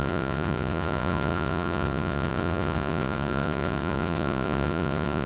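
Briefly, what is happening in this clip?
Robin DR400 light aircraft's piston engine and propeller running steadily in flight, heard from inside the cockpit as a constant loud drone with a thin steady high whine over it.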